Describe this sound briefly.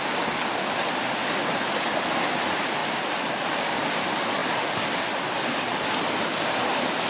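Whitewater river rapids rushing steadily and loudly close by.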